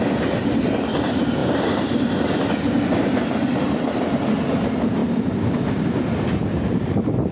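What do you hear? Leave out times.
Goods train of freight wagons rushing past close by at speed, the wheels clattering over the rail joints in a loud, steady rumble.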